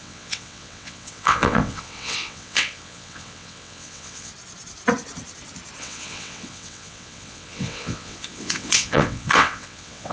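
Light handling sounds of craft tools on a work table: a few sharp clicks and taps, in a cluster between about one and a half and three seconds in, once about five seconds in, and a louder run near the end, with faint rustling between. They come from a marker or water brush and a watercolor card being picked up, tapped and moved.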